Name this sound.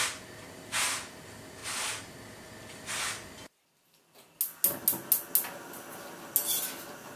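gas stove igniter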